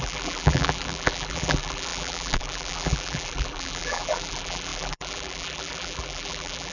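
Steady rain falling, an even hiss with scattered sharp taps. The sound cuts out for an instant a little past halfway.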